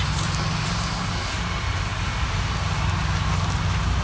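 Steady low rumble of outdoor background noise, with a faint high-pitched hiss over the first second and a half.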